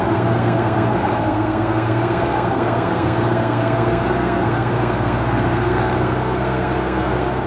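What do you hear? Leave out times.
Sonalika 75 HP tractor's diesel engine running steadily under way, heard from the driver's seat.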